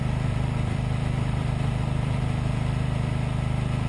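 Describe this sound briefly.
Engine of working machinery running at a steady, constant speed: an even low hum that does not change.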